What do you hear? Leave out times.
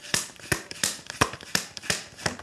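A deck of tarot cards handled by hand, shuffled and tapped.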